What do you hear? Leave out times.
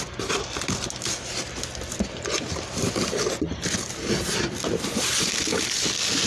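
Cardboard shipping box being handled and its flaps opened, with small knocks and scrapes.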